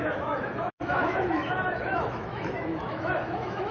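Overlapping chatter of several people talking at once among spectators, with no single clear voice. The sound drops out completely for an instant about a second in.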